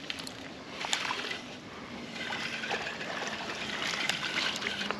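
River water trickling, with light splashing and a few small clicks.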